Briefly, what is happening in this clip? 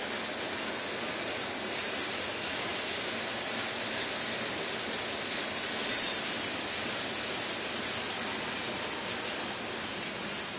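Freight train's open-top hopper cars rolling steadily past, a continuous noise of steel wheels on the rails.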